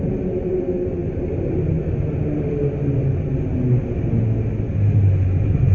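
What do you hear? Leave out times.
Detroit People Mover train running on its elevated steel-rail guideway: a steady rumble of wheels on rail.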